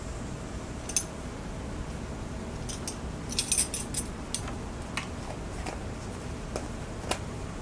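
Small clicks and light clinks of a spice jar and measuring spoon being handled as fennel seeds are measured out: a quick flurry about three and a half seconds in, and a few single ticks before and after it.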